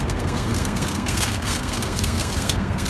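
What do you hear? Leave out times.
Steady in-flight aircraft cabin drone heard in the galley, with a low steady hum under it. Several spells of crinkling and clicking from handling foil trays and packaging come and go over it.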